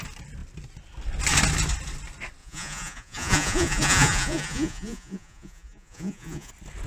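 Domestic pigeons in a pen: two loud rustling bursts about a second long each, then a run of short, low cooing calls.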